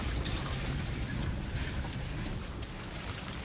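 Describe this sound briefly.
Steady engine and road rumble inside the cab of a moving four-wheel-drive.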